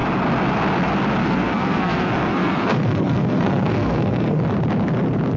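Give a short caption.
Roar of a Jupiter missile's liquid-fuel rocket engine at liftoff: a loud, steady rushing noise that starts suddenly.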